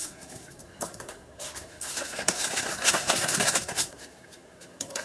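Styrofoam packing pieces being pulled out of a foam tray, rubbing and scraping against the polystyrene with irregular squeaks and clicks, busiest around the middle.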